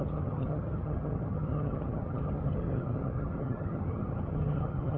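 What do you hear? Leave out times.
Steady cabin noise inside a moving Volvo B11R coach: a low drone from its 11-litre straight-six diesel engine mixed with road and tyre noise.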